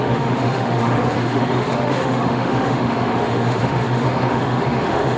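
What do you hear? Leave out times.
Steady machine hum with an even hiss, like room air conditioning or café equipment running.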